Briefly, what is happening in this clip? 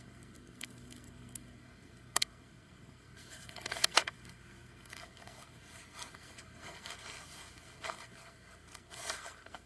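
Intermittent rustling and crinkling of packaging.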